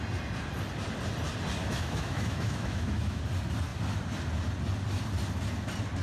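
Freight train cars rolling past close by: a loud, steady rumble of wheels on rail with a rapid clatter running through it, a "ruckus".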